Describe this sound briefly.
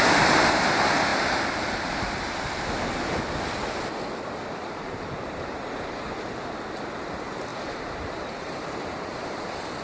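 Ocean surf washing against sea cliffs and rocks, with some wind on the microphone.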